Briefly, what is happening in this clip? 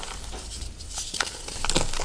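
Reformed gym chalk crushed and crumbled by hand: a steady run of dry, powdery crunching and crackling as chunks break and crumbs fall.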